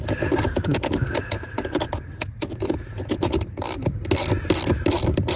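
Hand ratchet with an 8 mm socket clicking in quick irregular runs of sharp ticks as it is swung back and forth to back out a screw.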